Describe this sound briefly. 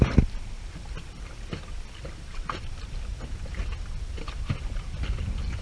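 Inflatable dinghy moving across choppy water: a steady low rumble of water and wind around the boat.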